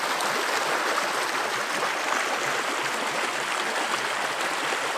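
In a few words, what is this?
stream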